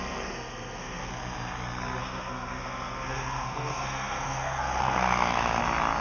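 Align radio-controlled helicopters flying 3D aerobatics: the rotors and motors make a steady whine that rises and falls in pitch with the manoeuvres, loudest around four and a half to five and a half seconds in.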